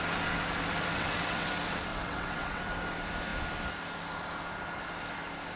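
Valtra T214 tractor's six-cylinder diesel engine running steadily under load, pulling a six-furrow plough with a flail mower working on the front. A faint, steady high whine sits above the engine.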